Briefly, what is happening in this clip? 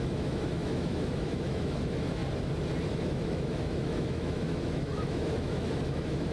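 Steady cabin drone of a McDonnell Douglas MD-90 in its climb: a constant rush of airflow with a low, even hum from its two tail-mounted IAE V2500 turbofans.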